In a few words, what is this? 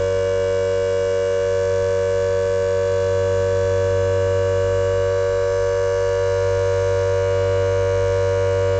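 siren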